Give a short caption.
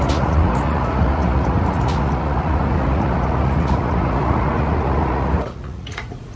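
Steady low outdoor rumble of light, distant expressway traffic.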